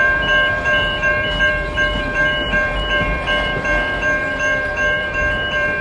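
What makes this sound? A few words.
crossing bell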